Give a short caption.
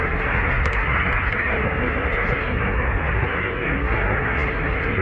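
Waterfall in heavy monsoon flow: a loud, steady rush of falling water with a deep rumble underneath.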